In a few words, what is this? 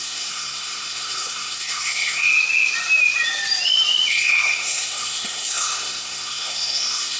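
birds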